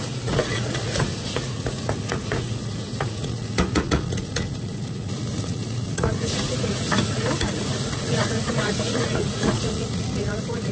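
Onion-tomato masala sizzling steadily as it is roasted in oil in a steel pressure cooker, while a steel spoon stirs it and scrapes against the pot. The scrapes make irregular sharp clinks that bunch up about two to four seconds in and again near the end.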